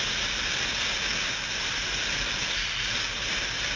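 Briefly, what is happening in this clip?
Motorcycle accelerating hard.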